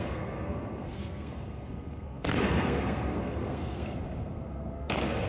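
Guards' boots stamping on the stone floor in a slow ceremonial march: two sharp strikes about two and a half seconds apart, each ringing on in the echoing hall.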